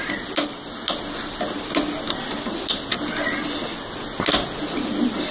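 Sharp, irregular small plastic clicks from a microwave control board's rotary encoder as it is worked apart by hand. There are about six clicks, and the loudest is a double click near the end.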